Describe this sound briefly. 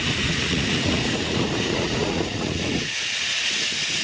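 Zipline ride: a trolley running along the steel cable with a steady high hiss, under wind rushing over the microphone.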